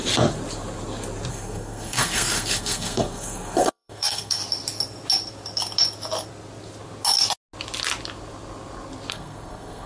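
Kitchen knife cutting into a new onion, the blade knocking on the plastic cutting board, with the sharpest knock about half a second in. Then a run of small metal clinks with a high ring, a spoon against the rice cooker's inner pot, followed by a few faint clicks.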